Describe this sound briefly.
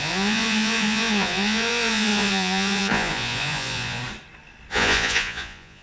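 Two-stroke chainsaw revving in bursts.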